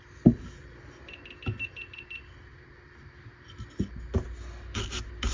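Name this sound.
brush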